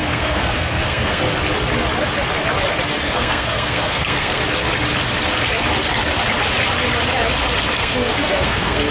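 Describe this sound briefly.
Water from a small fountain spilling out of a stone basin into a pond, a steady splashing trickle. People talk in the background.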